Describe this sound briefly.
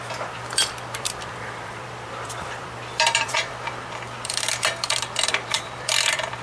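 A wrench tightening a nut down onto a lock washer on the muffler bracket bolt of a motorized bicycle.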